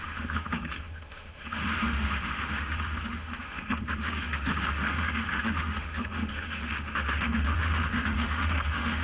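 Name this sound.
water lapping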